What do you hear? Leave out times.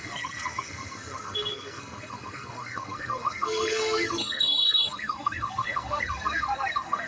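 Busy road-junction traffic.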